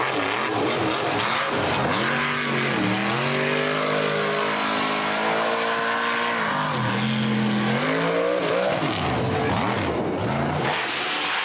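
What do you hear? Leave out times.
Mega truck engines revving hard, their pitch climbing and dropping again and again as the trucks race through the course, over a steady hiss.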